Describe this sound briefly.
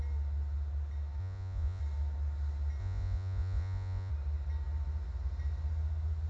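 Amtrak GE Genesis P32AC-DM diesel locomotive running with a steady low rumble.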